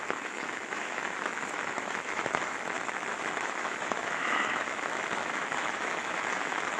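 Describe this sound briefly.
Steady rain falling on a wet paved street, a dense, even hiss of many small drop hits.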